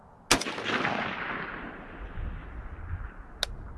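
A single rifle shot from a scoped FN SCAR-pattern semi-automatic rifle, about half a second in, its report echoing and dying away over about two seconds. A short, sharp click follows about three seconds after the shot.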